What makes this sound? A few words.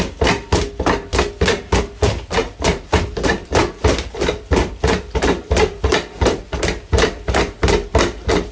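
punching bag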